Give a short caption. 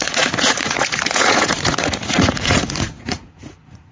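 The plastic wrapper of a pack of Panini Mosaic football cards being torn open and crinkled in the hands.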